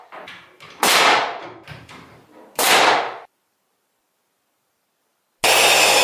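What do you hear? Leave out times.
Power saw cutting freshly milled pine 2x3 framing lumber: a few long cuts and several short bursts. After the last cut the blade's whine falls in pitch as it spins down.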